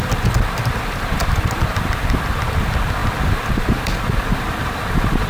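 Loud, uneven low rumbling background noise, with a few faint clicks of computer keys as text is typed.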